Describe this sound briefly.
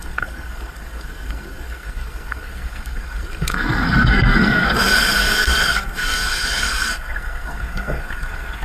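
Scuba diver breathing through a regulator underwater.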